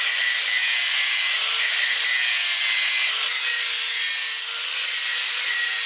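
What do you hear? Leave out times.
Angle grinder with an abrasive disc grinding a steel blade, a harsh hiss of disc on metal over a steady motor whine, with a few brief dips.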